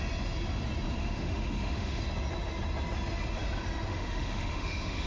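Freight cars rolling past on the rails: a steady, loud rumble of steel wheels on track, with faint high-pitched wheel squeals drifting in and out.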